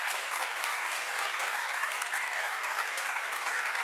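Audience applauding steadily, a dense patter of many hands clapping at the end of a talk.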